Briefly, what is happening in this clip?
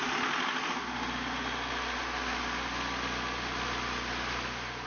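Diesel generator engine running steadily at a constant speed.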